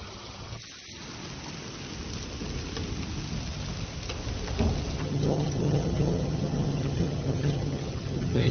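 Hail pelting down in a heavy storm, with a deep rumble of thunder that builds from about two and a half seconds in and is loud through the second half.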